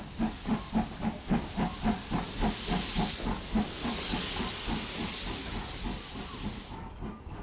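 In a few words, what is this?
steam locomotive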